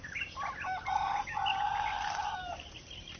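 Rooster crowing: a few short notes, then one long held note lasting over a second.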